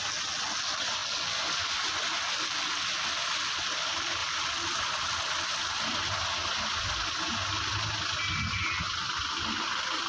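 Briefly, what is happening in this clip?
A car on the move, heard from inside.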